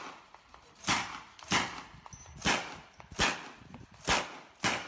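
Bren light machine gun firing .303 rounds as seven separate single shots, about one a second, each a sharp crack with a short echo after it.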